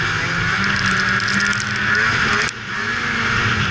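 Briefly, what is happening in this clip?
Two-stroke engine of a 2002 Ski-Doo MX Z snowmobile running along a trail, its pitch rising and falling again and again as the throttle is opened and eased off, over a steady rush of wind and track noise.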